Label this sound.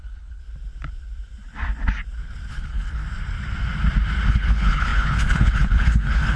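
skiing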